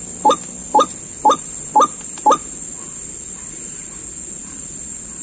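White-breasted waterhen call played from a lure speaker: short, evenly spaced calls about two a second, stopping abruptly about two and a half seconds in. A steady high-pitched insect drone runs underneath.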